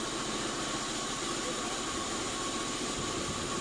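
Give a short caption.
Large band sawmill running steadily with a constant high whine, its blade sawing an old acacia plank fed on the carriage.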